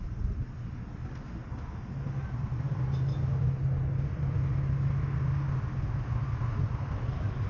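An engine running with a low steady hum, growing louder about two seconds in.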